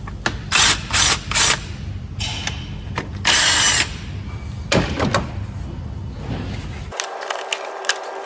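Cordless 3/8-inch battery ratchet spinning 10 mm nuts off an engine's plastic top cover in short motor bursts: three quick bursts about half a second in and a longer one about three and a half seconds in. After that come scattered clicks and knocks from the cover being handled.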